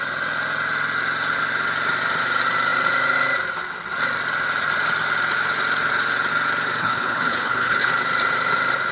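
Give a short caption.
Yamaha V Star 650's V-twin engine on the move, rising in pitch as the bike accelerates, with several brief dips as it shifts gear, over a steady high whine and hiss.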